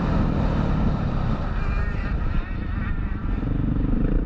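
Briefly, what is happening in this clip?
Motocross bike engines revving hard and dropping back, the pitch climbing and falling through the gears over and over.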